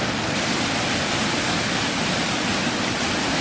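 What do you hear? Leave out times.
Waterfall pouring over rock ledges: a loud, steady rush of white water that does not let up.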